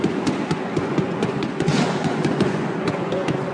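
Boxing gloves smacking focus mitts in fast short-burst combinations: a rapid, uneven run of sharp slaps, about four or five a second, over a steady low hum.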